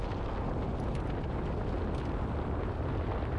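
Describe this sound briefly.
A 4x4 driving on a gravel track: a loud, deep rumble of tyres and engine mixed with wind buffeting on the microphone, and loose stones crackling under the tyres.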